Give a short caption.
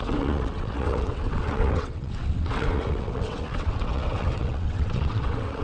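Mountain bike descending a dirt trail at speed: steady wind noise on the microphone mixed with tyre noise and the bike rattling over bumps.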